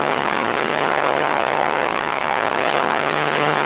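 Jet engines of a large four-engine military transport plane passing low, a steady rush of jet noise with a low hum coming in near the end.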